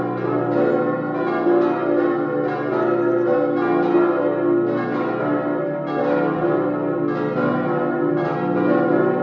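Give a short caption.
Full peal of cast-steel church bells swinging together. Strikes from the different bells overlap in a steady, unbroken stream, and the long ringing tones of the bells sound beneath them.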